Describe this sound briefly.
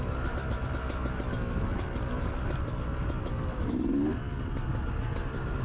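Off-road dirt bike engine running under load while being ridden, with a constant low rumble underneath; the engine note climbs sharply a few times as the throttle is opened.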